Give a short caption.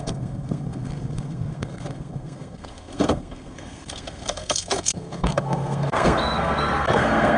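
Refuelling a car at a gas pump.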